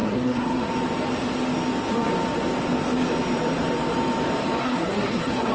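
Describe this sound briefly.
Trenitalia Intercity Notte train running.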